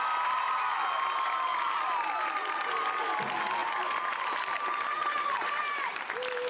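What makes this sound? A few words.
audience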